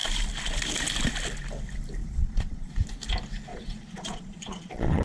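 Water lapping and sloshing against an aluminium jon boat hull, under a low steady hum, with scattered light knocks of handling in the boat and a heavier bump near the end.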